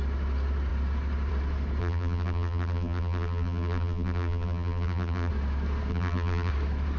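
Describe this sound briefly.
Chenglong concrete mixer truck's diesel engine running steadily under way, heard from inside the cab as a loud, even low drone.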